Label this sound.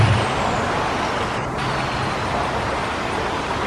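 vehicle engine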